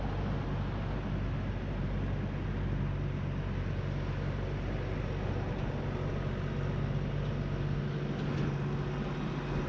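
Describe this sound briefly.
A diesel engine running steadily close by.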